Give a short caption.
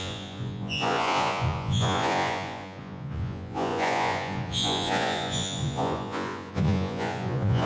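Squash rally.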